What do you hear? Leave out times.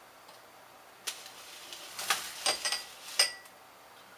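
Small desoldered chips clinking in a metal tray: a string of separate sharp clicks, some with a brief metallic ring.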